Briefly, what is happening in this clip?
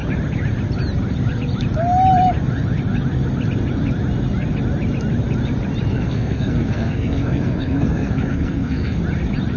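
A few short, honk-like animal calls, each rising and falling in pitch, scattered singly through the stretch, over a steady low background rumble.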